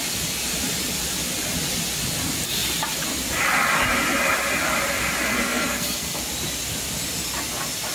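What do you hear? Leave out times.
Plastic sheet extrusion line running: a steady machine hum with continuous mechanical noise.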